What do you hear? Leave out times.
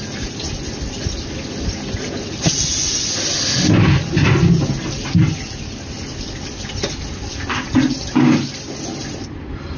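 Water running steadily.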